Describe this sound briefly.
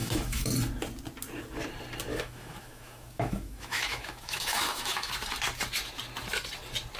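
Handling a cardboard trading-card hobby box: scattered light taps, scrapes and rustles as the lid is lifted off and the card inside is slid out, with a faint crinkle of plastic wrap.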